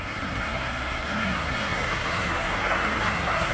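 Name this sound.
garbage truck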